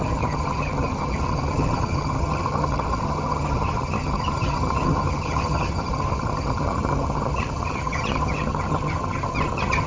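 Small live-steam Shay locomotive running along garden-railway track, with a rapid patter of exhaust beats and the clatter of its geared drive and wheels.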